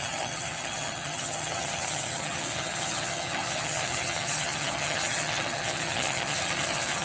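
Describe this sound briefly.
MD 500E helicopter's Allison 250 turboshaft engine running on the ground with the main rotor turning slowly: a steady dense turbine noise with a thin high whine that rises slightly, growing a little louder.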